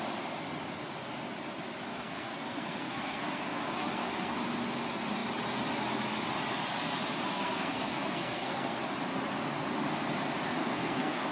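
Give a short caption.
Steady city road traffic at a bus junction, with buses and cars passing.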